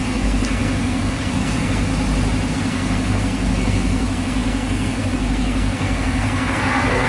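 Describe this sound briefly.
An engine running steadily: a low, even hum.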